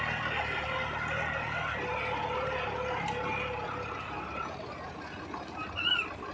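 New Holland 5620 Plus tractor engine running steadily under full load while it pulls a filled kraha earth-levelling scraper in high-range second gear. The engine note gets fainter about two-thirds of the way through. A brief high chirp sounds near the end.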